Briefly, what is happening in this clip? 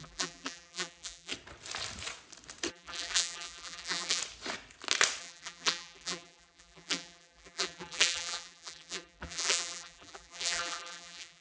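Hands kneading, pressing and stretching glossy slime mixed with foam beads: sticky crackling in irregular bursts as it is squeezed and pulled.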